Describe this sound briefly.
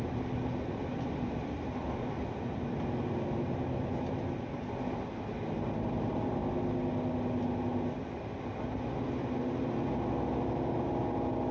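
Truck engine running and tyre and road noise heard from inside the cab while cruising on a highway, a steady low drone with engine tones that shift slightly now and then.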